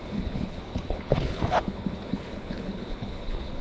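Wind rumbling on the microphone of a handheld camera, with scattered small clicks and knocks.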